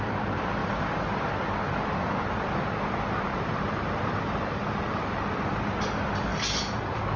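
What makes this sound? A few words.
machine hum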